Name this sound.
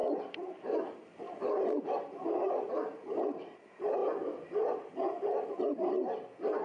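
dog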